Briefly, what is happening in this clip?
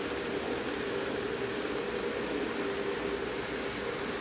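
Steady hum of N-gauge model trains running on the layout: electric motors whirring and wheels rolling over the track.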